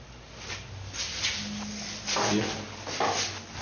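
Mostly quiet small-room tone with a few faint clicks of handling, then a man's brief spoken hesitation, 'e', about two and a half seconds in.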